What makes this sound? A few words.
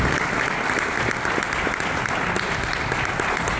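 applause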